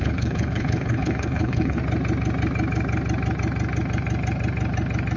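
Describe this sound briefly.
Toyota 1DZ-II four-cylinder diesel forklift engine, running on a test stand, idling steadily with an even diesel beat.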